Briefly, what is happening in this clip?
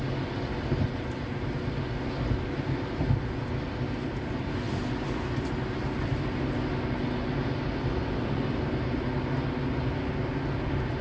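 Car driving at highway speed, heard from inside the cabin: a steady low rumble of tyres on the road and the engine.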